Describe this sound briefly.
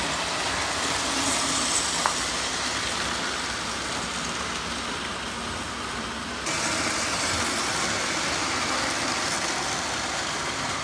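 Lionel O-gauge model train running on three-rail track.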